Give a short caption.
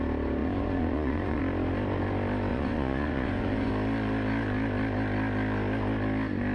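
Honda XR600R's single-cylinder four-stroke engine working hard under load up a steep dirt hill, its revs rising and falling with the throttle.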